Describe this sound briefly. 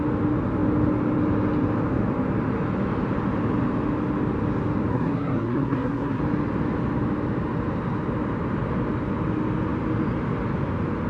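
Airbus A330-300's two jet engines running at taxi power as it rolls onto the runway to line up for takeoff: a steady distant rumble with a faint steady hum.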